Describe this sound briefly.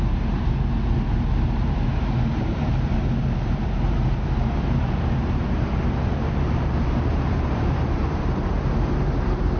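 Steady low drone of a ferry's engines, with a continuous rushing of wind and water over it.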